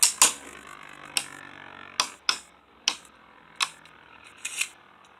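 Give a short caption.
Two Beyblade Burst spinning tops, Quetziko Q2 and Evipero E2, clashing as they spin in a plastic stadium.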